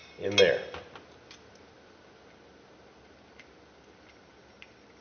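A few sparse light clicks and taps of small fuel-pump parts being handled and slid together, with a quiet room between them.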